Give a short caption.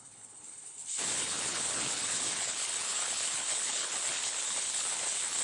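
Aluminium pressure cooker whistling on high flame.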